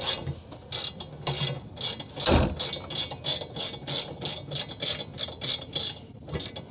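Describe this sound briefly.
Hand ratchet wrench clicking in quick runs as its pawl ratchets back and forth while turning the bolts of a skid steer's side access panel, with short pauses between runs.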